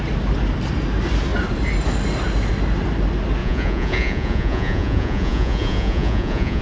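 Freight train running past on the rails: a steady low rumble of wagons, with brief high squeaks from the wheels now and then.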